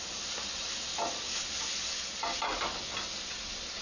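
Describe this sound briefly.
Cabbage, onion and meat sizzling in a hot frying pan as they are stir-fried with chopsticks. A steady frying hiss runs under scattered clicks and knocks of the chopsticks and pan.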